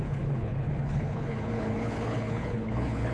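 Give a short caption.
MAN Dakar race truck's turbo diesel engine heard from inside the cab at speed, a steady loud drone at about 2,100 rpm.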